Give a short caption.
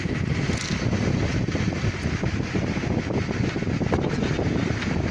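Car driving along, heard from inside: a steady rumble of road and engine noise.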